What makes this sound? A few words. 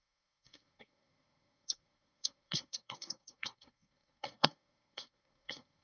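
keyboard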